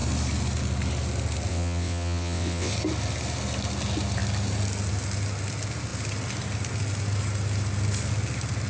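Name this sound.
frying pan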